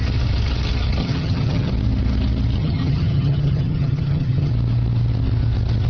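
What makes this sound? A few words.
car engine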